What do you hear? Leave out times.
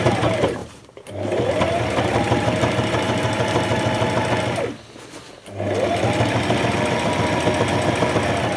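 Brother SM2700 electric sewing machine stitching through a name tape and uniform fabric in four runs.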